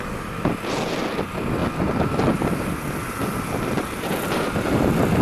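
Wind buffeting the microphone on a moving Hero Splendor motorcycle, over the steady running of its small single-cylinder engine at cruising speed.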